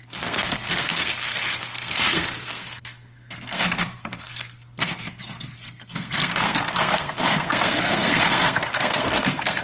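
Plastic sheeting and brown masking paper crinkling and rustling as they are pulled away and crumpled by hand, with brief pauses about three and five seconds in.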